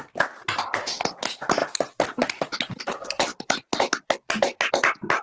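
Several people clapping in applause over a video call, the claps coming as a quick, uneven stream of sharp smacks.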